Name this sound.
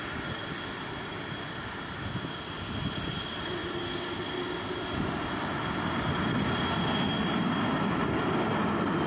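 jet engine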